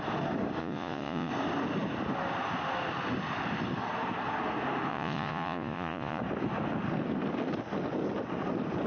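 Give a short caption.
Airbus A320's twin CFM56 turbofan engines running at takeoff thrust during the takeoff roll: a steady, loud jet roar.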